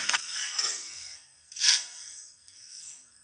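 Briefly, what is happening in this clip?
Leaves and branches rustling and knocking as a person climbs down through a leafy tree.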